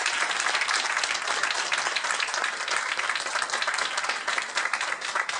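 Audience applauding: many people clapping densely and steadily, easing slightly toward the end.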